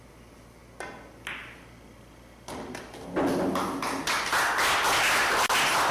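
Pool cue tapping the cue ball, then a sharp clack of ball on ball with a short ring. Then a pocketed ball drops in and rattles and rolls through the table's ball-return channel, a loud rumbling clatter lasting several seconds.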